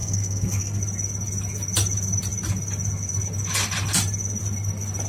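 A few sharp taps as a canary hops about its wire cage, the loudest about four seconds in, over a steady high-pitched whine and a low hum.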